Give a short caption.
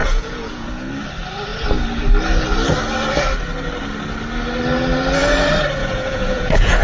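Sur-Ron electric dirt bike ridden hard along a dirt trail: the electric motor's whine rises in pitch again and again as the rider accelerates, over a steady hum and the rumble of the tyres on rough ground.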